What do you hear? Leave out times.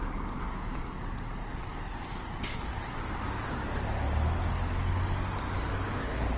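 Street traffic.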